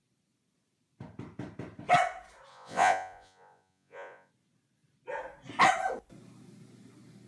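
Dog barking, a quick run of short yaps about half a second in, then several louder single barks.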